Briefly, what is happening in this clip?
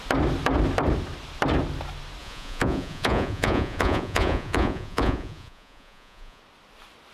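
A hammer nailing wooden slats onto a woodshed front.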